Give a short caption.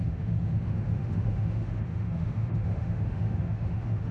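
Steady low rumble of a car on the move, heard from inside the cabin: engine and road noise with no breaks.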